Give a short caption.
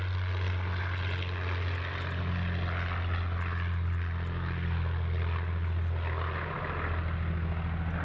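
Avro Lancaster bomber's four Rolls-Royce Merlin V12 engines droning steadily as it flies past low.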